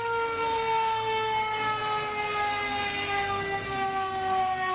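Fire engine's siren in one long wail, its pitch falling slowly and steadily.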